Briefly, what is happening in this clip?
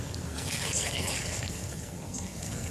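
Wind rumbling on the microphone.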